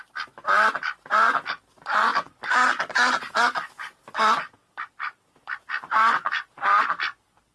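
Duck quacking: a run of loud, nasal quacks, often two or three a second, with a few shorter, fainter calls between them, mostly in a lull about four and a half to five and a half seconds in.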